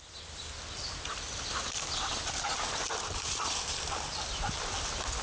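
Running footfalls swishing through long grass, with wind rumbling on the microphone and a few short high sounds in between.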